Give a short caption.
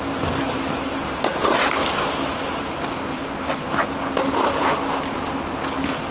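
Tennis balls struck with a racket in a steady drill.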